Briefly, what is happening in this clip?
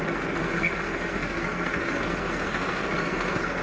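Tractor engine running steadily, driving a tractor-mounted sprayer's pump through the PTO shaft and V-belts.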